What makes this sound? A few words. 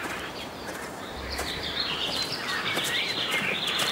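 birds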